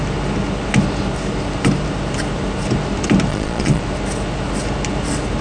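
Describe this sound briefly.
Scattered metallic clicks and taps of a socket wrench and long extension working the mounting bolts of a Ferrari F1 gearbox pump, over a steady low hum.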